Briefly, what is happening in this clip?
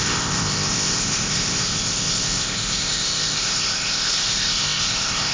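Portable sawmill running, its engine going steadily while the blade cuts through a log.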